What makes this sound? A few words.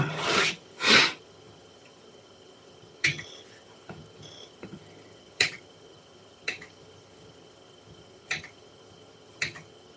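scissors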